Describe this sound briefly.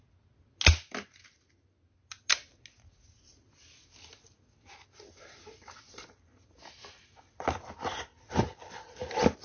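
Gloved hands handling a replica Webley top-break revolver and a stiff leather holster: on-and-off rubbing and rustling, broken by a few sharp clicks from the revolver's action.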